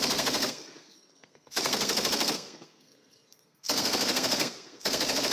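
Belt-fed light machine gun fired close by in four short bursts, each under a second long and about a second apart, with an echo dying away between bursts.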